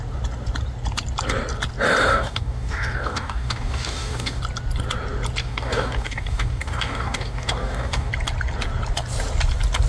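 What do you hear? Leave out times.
A Jindo-mix dog eating from a metal frying pan.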